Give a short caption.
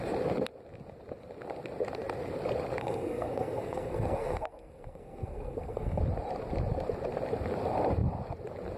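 Lake water lapping and gurgling against a kayak's hull in choppy water.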